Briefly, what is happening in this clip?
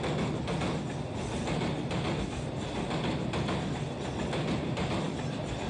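A long container freight train rolling past.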